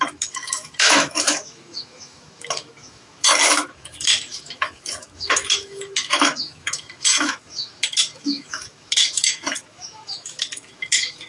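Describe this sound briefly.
Steel spoon scooping ice cubes from a ceramic dish and dropping them into drinking glasses: a long run of irregular clinks and clatters of ice, metal and glass.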